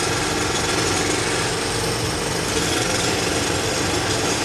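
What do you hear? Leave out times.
Several jackhammers hammering at once on an elevated parking structure under repair, a loud, continuous overlapping rattle with no pauses.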